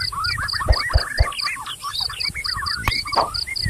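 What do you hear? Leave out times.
Many birds chirping in quick sweeping calls over a rapid, even pulsing high call, like an insect's. A loud low rumble.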